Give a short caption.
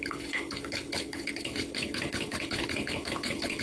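Metal fork beating raw eggs in a glass bowl, with rapid, irregular clicks of the fork against the glass as the eggs are whisked.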